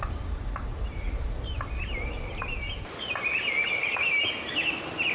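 Wild turkey gobbling: a rolling, warbling call through the second half, with faint sharp clicks scattered throughout.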